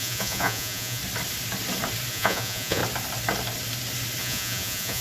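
Chunks of zucchini and tomato sizzling in a frying pan while a wooden spatula stirs them, with scattered scrapes and knocks of the spatula against the pan.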